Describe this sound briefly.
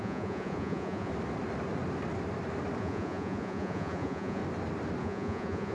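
Wheat cleaning and flour mill machinery running: a loud, steady mechanical drone with a constant hum and the rush of grain over vibrating sieve screens.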